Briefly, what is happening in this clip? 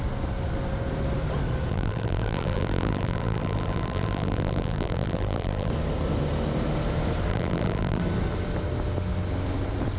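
Motorcycle engine running under way, its pitch rising and falling with the revs through the bends, over a steady rush of wind on the microphone.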